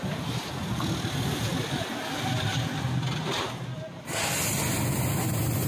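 A few faint taps over a low background, then, about four seconds in, a gas cutting torch starts abruptly: a loud, steady hiss over a low rumble from the flame as it is set to cut steel plate.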